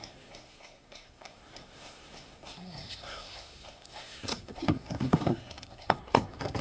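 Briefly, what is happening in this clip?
Mechanical alarm clock ticking on a bedside table.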